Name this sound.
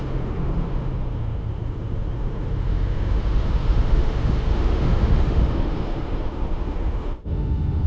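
scooter engine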